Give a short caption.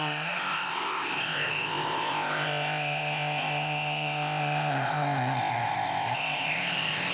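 Husqvarna 572XP two-stroke chainsaw cutting through a large maple log at full throttle. The engine pitch repeatedly sags and recovers as the chain loads up in the cut.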